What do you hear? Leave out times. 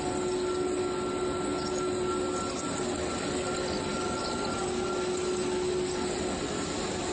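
PVC profile extrusion line running: a steady, loud machine noise from the extruder, vacuum pumps and haul-off, with a constant low hum and a fainter high whine over it.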